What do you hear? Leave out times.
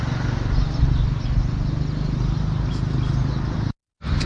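Steady outdoor noise, mostly a low rumble, from a bridge over a fast-flowing flooded river, likely wind on the microphone over rushing floodwater.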